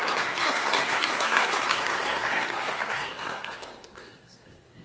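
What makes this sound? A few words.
audience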